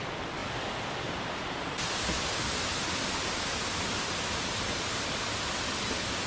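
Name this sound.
stream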